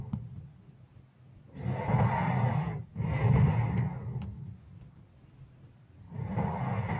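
A sleeping person breathing heavily, each breath rough with a low snoring rasp. One breath in and out comes about one and a half seconds in, and the next breath starts near the end, with quiet pauses between.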